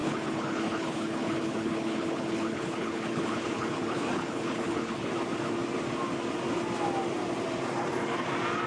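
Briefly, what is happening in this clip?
Fire engine's engine and road noise heard from inside the cab while driving at speed, with a steady drone throughout.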